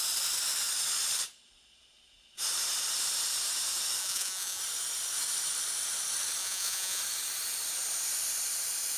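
High-pressure air hissing out of the KompTec KT70SE compressor's bleed valve as the system is bled down to about 1,000 psi ahead of draining the condensate. The loud, steady hiss stops for about a second just after one and a half seconds in, then resumes and carries on.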